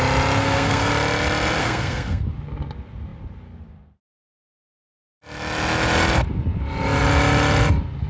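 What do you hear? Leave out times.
Cadillac CT5-V Blackwing's supercharged 6.2-liter V-8 exhaust under hard acceleration: several pulls with the pitch climbing steadily, broken by short rev blips and drops.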